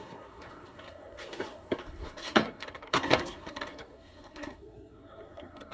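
Irregular knocks and thumps from scrap printers and their plastic casings being handled and moved, the loudest about two seconds in. A faint steady hum sits underneath in the second half.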